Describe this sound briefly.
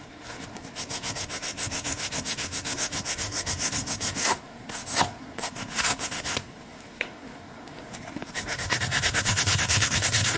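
A flat hand file scraping back and forth across a cast resin cabochon, rubbing the dried nail polish off its raised relief.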